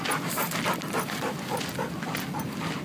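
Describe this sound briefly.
Dogs panting hard close by, with footsteps on a gravel path.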